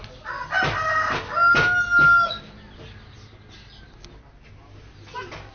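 A rooster crowing once, starting just under a second in and ending on a long held note.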